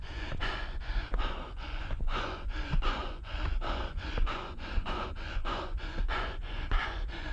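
Hard, rapid panting of a runner out of breath from running up steep stairs, in a steady rhythm of quick breaths, over a steady low rumble.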